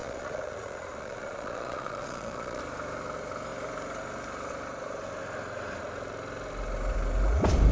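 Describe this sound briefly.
Yamaha motorcycle engine running at low speed in slow city traffic, a steady hum.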